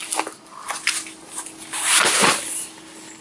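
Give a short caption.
Gear being handled close up.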